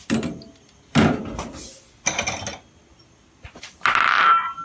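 Spoon knocking and scraping in a stainless-steel saucepan of simmering rice congee, three short strokes a second or so apart. About four seconds in comes a louder clatter of kitchenware with a ringing note.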